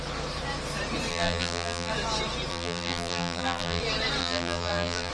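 City bus engine running with a steady low drone, heard from inside the passenger cabin, with passengers talking over it.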